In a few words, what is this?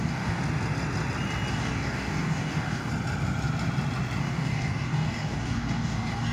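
tractor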